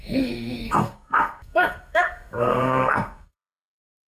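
A dog growling, then four short barks in quick succession, then another longer growl.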